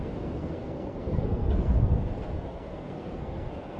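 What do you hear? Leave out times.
Sea waves washing and breaking against the boulders of a rock jetty, with wind buffeting the microphone.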